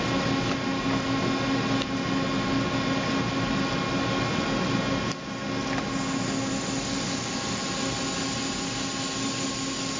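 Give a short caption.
Mazak ULTRA 650 CNC lathe running with a steady mechanical hum.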